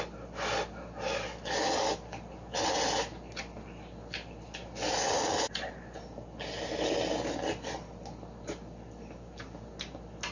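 A person slurping instant udon noodles from a cup with chopsticks. Several short slurps are followed about five and a half seconds in by a longer, louder slurp as the cup is tipped to the mouth.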